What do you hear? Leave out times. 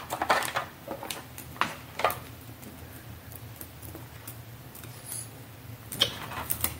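Scattered light clicks and taps of an African grey parrot handling hard plastic toys in a plastic tub.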